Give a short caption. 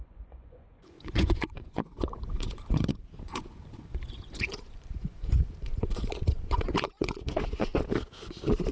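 Water sloshing and gurgling against a waterproof camera, with many sharp knocks and clatters of handling as it comes up from underwater and breaks the surface.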